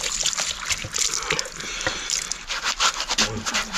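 Water dribbling and splashing in uneven spurts, with many irregular drips: a water supply whose flow keeps coming and going.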